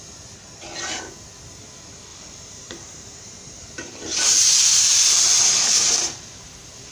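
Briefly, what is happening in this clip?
Metal spatula scraping cooked tomato paste out of a karahi onto a plate: a series of short scrapes and knocks against the pan.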